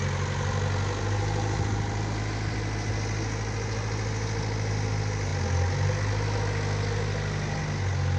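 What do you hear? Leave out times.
Kobelco SK50UR mini excavator's diesel engine running steadily under load while its bucket pushes down brick walls.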